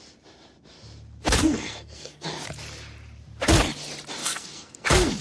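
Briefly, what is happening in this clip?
Quick, shaky breathing.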